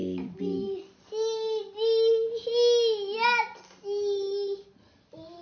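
A toddler singing: a few short syllables, then long, loud held notes that waver and bend, and a last softer held note about three and a half seconds in.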